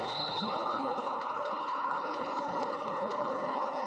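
Quad roller skates rolling and clattering on a wooden sports-hall floor as a pack of skaters jostles, mixed with crowd voices. Through the middle comes a run of sharp clicks.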